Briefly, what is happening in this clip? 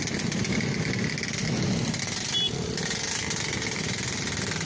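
Many small motorcycle engines running together as a crowd of riders moves slowly along the road. A few short high-pitched beeps sound over them.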